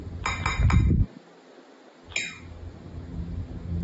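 Key-tap clicks from typing on the BrailleNote Touch Plus touchscreen keyboard: three quick clicks about half a second in and a single one later, with a soft low thump near one second. They sound like little taps on a keyboard, the only audio the device gives while KeySoft is off.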